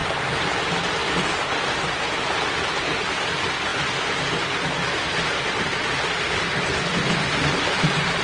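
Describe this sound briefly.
HO-scale model train running on the layout's track out of sight.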